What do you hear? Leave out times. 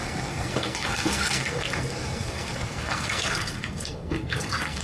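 Water splashing and running at a bathroom sink in irregular bursts, as someone washes at the basin.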